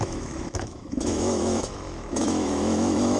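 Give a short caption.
Two-stroke dirt bike engine being ridden hard, revving up and down with the throttle.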